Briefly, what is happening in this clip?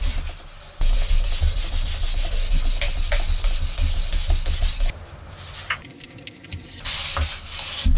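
Sandpaper rubbed rapidly back and forth by hand along a rusty steel machete blade, sanding off rust, in several long bouts of fast scraping strokes with short pauses between.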